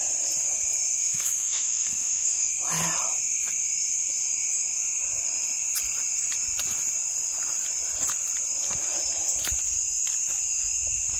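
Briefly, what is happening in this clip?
Steady high-pitched trilling of crickets and other insects in an evening chorus.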